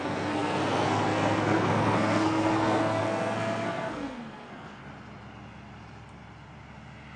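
A road vehicle driving past. It grows louder to a peak about one to two seconds in, then its engine note drops in pitch as it goes by and the sound fades away about four seconds in.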